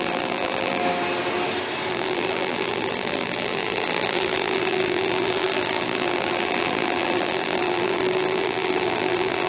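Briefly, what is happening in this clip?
Sanyo SC-A7AX 1200 W bagged upright vacuum cleaner running steadily while being pushed back and forth over carpet, its motor hum wavering slightly in pitch with each stroke.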